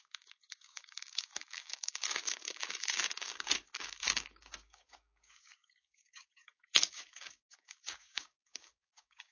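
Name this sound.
piping bag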